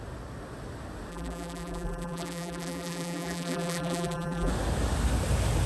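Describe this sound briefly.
A silver SEAT hatchback ploughing through deep floodwater, its bow wave rushing and splashing.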